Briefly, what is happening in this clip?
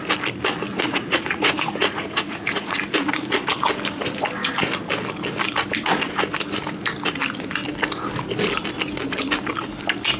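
Close-miked eating sounds of fish curry with rice: steady chewing with many quick, wet clicks and smacks of the mouth.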